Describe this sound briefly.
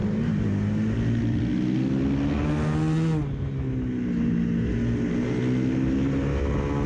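Supermoto race motorcycle engine under hard racing: revs climb and fall with the gear changes and braking.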